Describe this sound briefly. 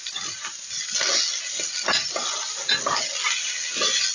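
Vegetables sizzling in a frying pan while a metal spatula stirs and scrapes them.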